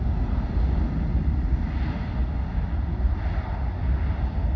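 Jet airliner's engines running, a steady, heavy rumble with the most weight in the low end.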